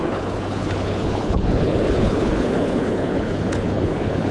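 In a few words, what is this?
ocean surf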